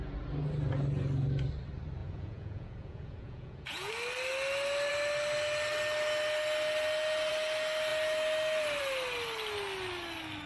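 Dongcheng ASM05-100 angle grinder switched on about three and a half seconds in, its motor whining up to speed and running steadily, then switched off near the end and winding down in a falling whine: a test run after its gears have been replaced. A few handling clicks come before it.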